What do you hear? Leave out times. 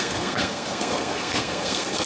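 Kitchen knife filleting a sea bream on a wooden cutting board, the blade clicking and scraping along the fish's backbone.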